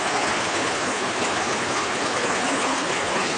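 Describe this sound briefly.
Steady rush of powerful whitewater rapids, an even wash of water noise.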